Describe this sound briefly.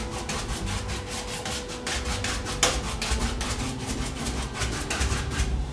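Stiff paintbrush scrubbing paint across a stretched canvas in quick, firm, repeated strokes, a dry rubbing scrape, as the sky colours are worked together.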